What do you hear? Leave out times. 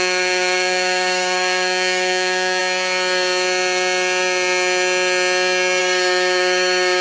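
Freshly overhauled, modified K&B .61 two-stroke glow-fuel model airplane engine running steadily at high speed, driving its propeller with a buzzing drone.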